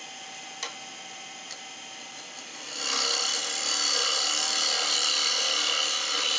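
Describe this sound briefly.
Wood lathe motor running.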